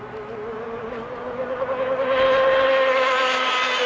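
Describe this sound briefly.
Radio-controlled speedboat's motor running at speed on an approaching run.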